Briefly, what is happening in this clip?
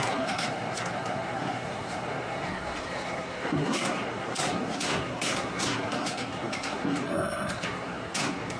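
Gas grill with its rotisserie turning: sharp clicks over a steady low hiss.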